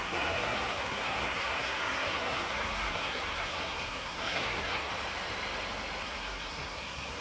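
Electric freight train running through a rail yard: a steady low rumble with a faint hiss, swelling slightly about halfway through.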